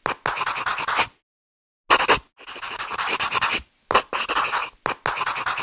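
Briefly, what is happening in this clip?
Pen scratching across paper in a run of quick strokes separated by short gaps, like handwriting a word.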